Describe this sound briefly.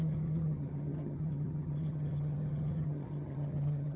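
MGB's four-cylinder engine heard from the open cockpit with wind buffeting the microphone.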